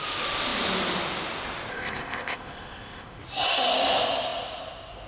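Forceful, deliberate karate breathing of the Goju-ryu Sanchin kind: a long hissing breath lasting about two seconds, then a shorter, louder forced exhale about three and a half seconds in.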